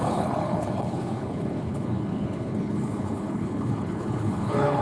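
Diesel locomotive approaching with a steady low rumble, then sounding its horn, a held tone, near the end.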